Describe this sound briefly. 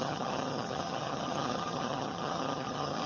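C.P. Huntington miniature park train running steadily along its track, with a steady engine drone and rolling rumble.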